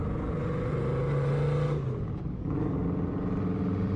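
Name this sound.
vehicle engine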